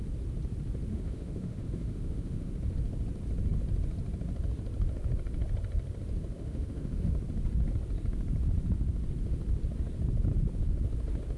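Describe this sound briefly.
Small fishing boat under way across calm sea: a steady low rumble from the boat's motor and its travel.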